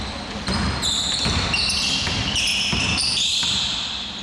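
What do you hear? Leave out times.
Basketball dribbled on a hardwood gym floor, repeated bounces echoing in a large hall.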